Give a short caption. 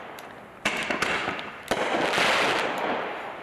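Turbo 5-shot XL Roman candles, 29-inch, firing shot after shot.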